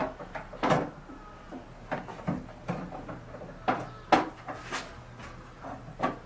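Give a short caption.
Wooden drawers being slid into a walnut credenza's case and pushed into place: a string of irregular knocks and clicks of wood and drawer hardware, a few of them sharp.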